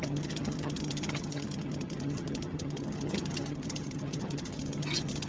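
Steady low rumble of a car moving along the road, with a few faint clicks.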